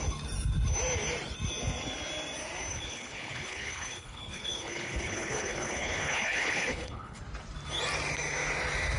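Traxxas TRX-4 Sport RC crawler driving, its Holmes Hobbies Revolver motor on a Castle SW4 speed controller whining through the drivetrain. The whine swells to its loudest about six and a half seconds in, then drops off suddenly, over a low rumble of wind on the microphone.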